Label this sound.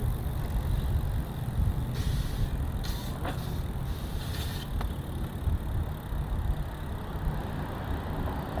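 bicycle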